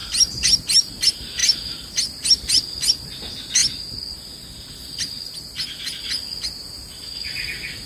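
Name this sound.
bird chick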